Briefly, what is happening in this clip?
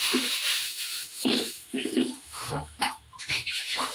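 Water splashing in a wide steel pan of fish curry as a hand moves it about, just after water is poured in from a jug.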